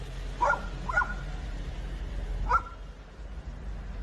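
A dog barking four short, high barks in quick succession, the last a little apart from the others.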